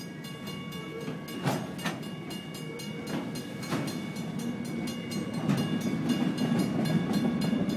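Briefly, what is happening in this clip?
Container freight train rolling past at a level crossing.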